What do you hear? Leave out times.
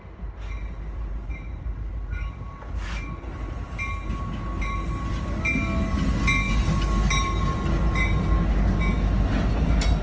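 Canadian National diesel freight train with tank cars approaching and passing close by.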